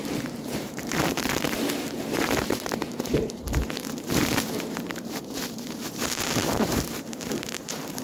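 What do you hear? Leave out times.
Ringneck parakeet nibbling at its foot and preening right at the microphone: irregular crackly, crunchy rasps and rustles, with a few louder bursts.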